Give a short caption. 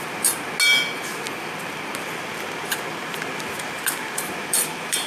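Metal spoon clinking and scraping against a steel bowl while stirring a dry powder mix.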